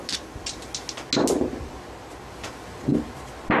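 A pair of dice clicking lightly in the hand, then thrown with a short clatter across a felt craps table, followed near the end by a single sharp knock as the plastic on/off puck is set down on the layout.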